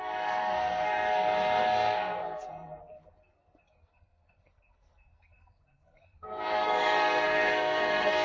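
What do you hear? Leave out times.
Diesel locomotive air horn sounding the grade-crossing signal: two long blasts, one short.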